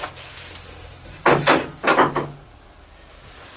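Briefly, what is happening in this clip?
A few sharp knocks and clunks over a low hum.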